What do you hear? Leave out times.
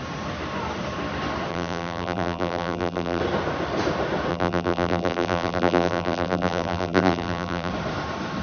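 Cabin running noise of a Tobu 9050-series commuter train at speed, heard in its quiet unpowered control trailer car (kuha): a steady rumble of wheels on rail with a faint steady high tone. A few short louder clatters stand out.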